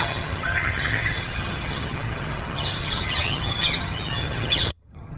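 Several birds calling: short rising and falling chirps and whistles, with a fast trill about half a second in, over a steady background hiss. It cuts off abruptly about four and a half seconds in, and the low rumble of road noise inside a moving car fades up.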